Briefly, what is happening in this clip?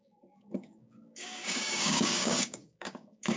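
A brushless cordless impact driver on speed 1 drives a screw into a pine block.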